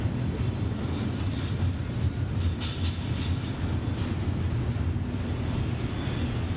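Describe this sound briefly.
Double-stack container well cars of a long intermodal freight train rolling past: a steady, loud rumble and clatter of steel wheels on the rails.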